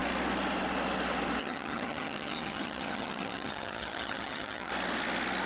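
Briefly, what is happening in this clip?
Bulldozer's diesel engine running steadily under load, a constant mechanical rumble and clatter.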